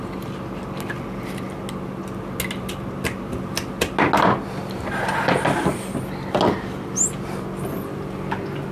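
Hands handling a plastic toy mixer bowl and sticky slime on a tabletop: scattered light clicks and knocks begin about two and a half seconds in, the loudest knock a little before halfway.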